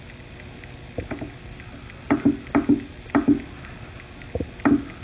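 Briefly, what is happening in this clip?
Soft irregular knocks and clicks of fingers working the knob and buttons of a Line 6 Helix while spelling out a preset name.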